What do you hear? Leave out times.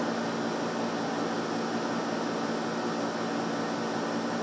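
Steady mechanical hum with a rush of air over it, unchanging in level, like a running fan or air conditioner.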